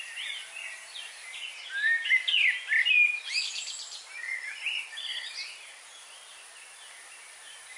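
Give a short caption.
Wild birds chirping and singing in many short, overlapping calls that come and go in clusters, over a faint steady hiss.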